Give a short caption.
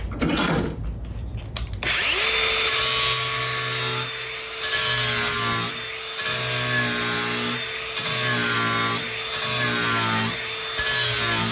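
DeWalt cordless angle grinder with a flap disc grinding the edge of a steel lawn mower blade held in a vise.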